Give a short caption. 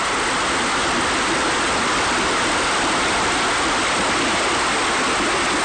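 Steady, loud rushing of running water, like a spa spilling over into a pool.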